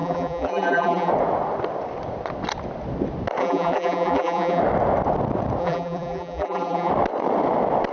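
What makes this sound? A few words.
gunshot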